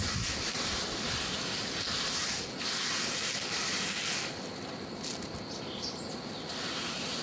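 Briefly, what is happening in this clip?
Coffee beans poured from a sack and scattered by hand onto a concrete patio.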